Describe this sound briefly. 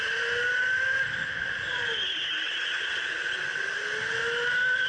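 Electric go-kart motor whining at speed, its pitch sliding down as the kart slows for corners and climbing again as it accelerates.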